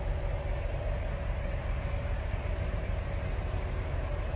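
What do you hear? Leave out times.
Idling coach bus engines close by: a steady low rumble with a constant hum above it.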